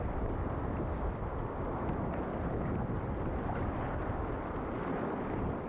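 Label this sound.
river rapids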